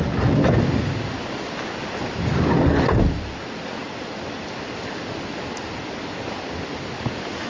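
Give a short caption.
Renault Kangoo doors.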